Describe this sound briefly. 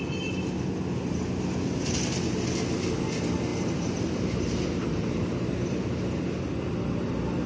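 A JCB backhoe loader's diesel engine running steadily under load while the backhoe arm digs mud.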